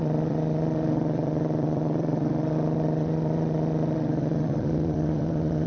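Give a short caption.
Victory Vision V-twin started up through aftermarket Freedom Performance true-dual exhaust pipes.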